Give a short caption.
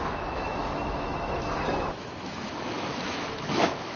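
Hurricane wind and rain, a heavy low rumble with a faint steady whistle.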